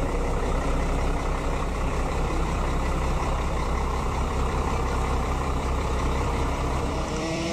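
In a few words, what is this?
engine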